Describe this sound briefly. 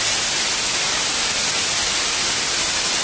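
Loud, steady static hiss, even and unchanging, with no other sound.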